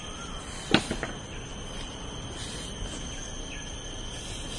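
Forest ambience: a steady high insect drone with a faint bird chirp, under low rustling noise from walking and handling the phone. One sharp knock about half a second in.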